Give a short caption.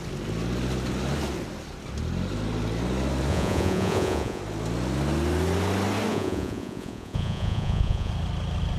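Off-road 4x4 truck engine revving up and easing off as it pulls through mud.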